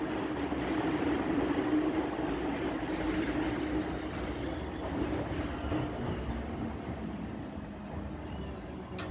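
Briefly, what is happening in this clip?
MTR M-Train metro car running through a tunnel, heard from inside the car: a steady rumble of wheels on rail with a traction hum.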